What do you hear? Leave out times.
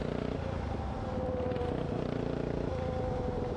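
Yamaha Raptor 660 ATV's single-cylinder four-stroke engine running under way. The engine note falls in the first part.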